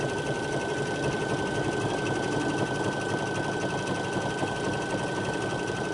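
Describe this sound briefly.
Baby Lock embroidery machine stitching steadily at a fast, even rate, with a steady high whine underneath, as it sews the outline around an in-the-hoop pouch.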